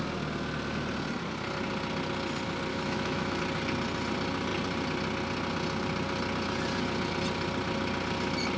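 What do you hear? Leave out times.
TYM T47 compact tractor's diesel engine running steadily, with a steady whine over it.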